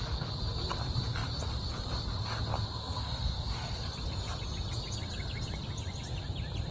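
Cicadas droning faintly and steadily in the trees, a high even hum, over a low rumble.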